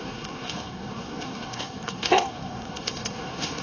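Light, scattered clicks and rustles of cut paper petals being pressed and handled by hand.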